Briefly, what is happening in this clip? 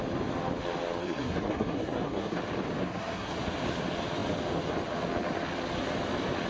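Eurocopter AS532 Cougar twin-turbine military helicopter hovering low: a loud, steady rotor and turbine noise that holds without a break.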